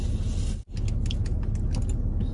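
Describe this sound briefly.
Close-up chewing and small mouth sounds of someone eating a taco, with faint crackles of a paper napkin, over a steady low hum inside a car.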